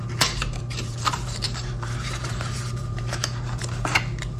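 Cardboard packaging being handled: a small paperboard accessory box is lifted and opened, giving light rubbing scrapes and a few soft knocks at irregular moments. A steady low hum runs underneath.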